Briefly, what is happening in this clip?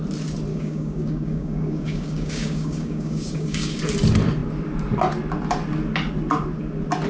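Eating sounds at a table: a plastic fork clicking and scraping in a takeout container.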